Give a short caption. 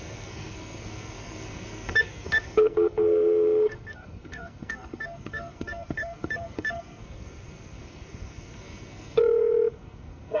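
Touch-tone (DTMF) dialling heard over a telephone line. Line hiss comes first.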